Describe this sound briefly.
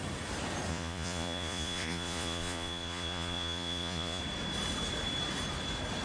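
Freight cars of a passing freight train rolling by at close range: a steady rumble of steel wheels on rail, with a thin, high wheel squeal held for long stretches.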